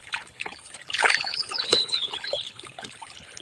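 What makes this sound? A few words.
mud splashing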